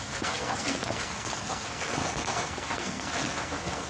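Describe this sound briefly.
Steady rain falling, with a dense patter of drops hitting hard surfaces.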